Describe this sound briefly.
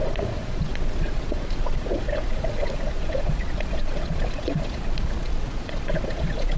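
Muffled underwater sound from a camera held just below the surface.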